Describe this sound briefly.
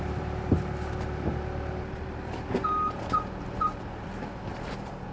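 Tracked skid-steer loader's diesel engine running.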